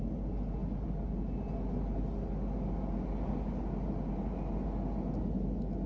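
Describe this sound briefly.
Steady running noise inside a moving KTM ETS Class 93/2 electric train: a constant low rumble of the wheels on the track.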